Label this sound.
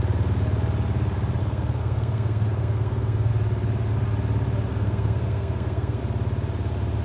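motorcycle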